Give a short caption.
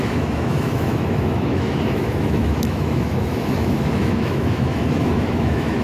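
Inside a New York City subway car under way: the steady low rumble of the train running on the rails, with a few brief clicks.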